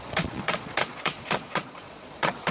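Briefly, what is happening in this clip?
Claw hammer tapping a small nail into a wooden clapboard.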